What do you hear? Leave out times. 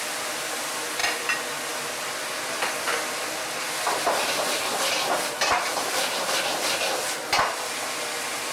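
Beef and bean sprouts sizzling hard in a steel wok, with frequent clanks and scrapes of the metal ladle against the pan as the food is tossed.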